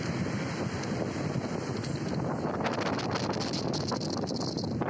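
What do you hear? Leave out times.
Stormy sea surf breaking and washing over the shore in a loud, continuous roar, with heavy wind noise on the microphone.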